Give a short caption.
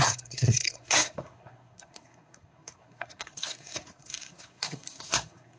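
Trading-card packaging torn and crinkled by hand in irregular crackly bursts as a blaster box and its foil packs are opened.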